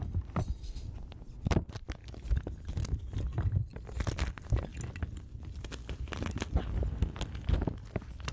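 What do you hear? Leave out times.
Blocks of gym chalk being crushed and crumbled close to the microphone: a dense, irregular run of crunching crackles over dull low thumps.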